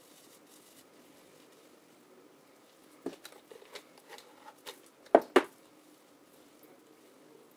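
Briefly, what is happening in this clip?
Handling noise from hair dye being worked onto wet hair with gloved hands and a tint brush: scattered light taps and clicks.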